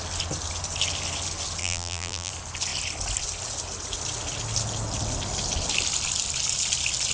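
Running water rinsing slime off a freshly caught halibut, an uneven splashing hiss that swells and eases.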